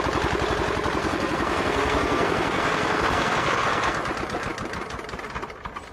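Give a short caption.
Small single-cylinder diesel engine running steadily with a rapid, even chugging while it belt-drives a chaff cutter chopping green fodder.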